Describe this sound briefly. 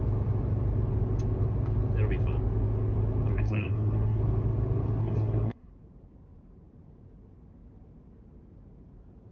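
Car cabin noise while driving: a steady low engine and road drone.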